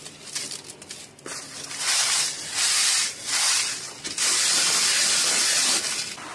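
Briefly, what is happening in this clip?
Dry red dirt clumps crushed and rubbed by hand against a wire-mesh sieve.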